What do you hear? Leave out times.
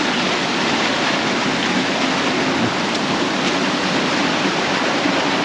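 Small mountain stream rushing over rocks and little cascades: a steady, unbroken rush of water.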